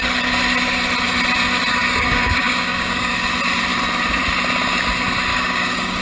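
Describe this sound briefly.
Dynali H3 ultralight helicopter in low flight and hover, its engine and rotor giving a steady drone.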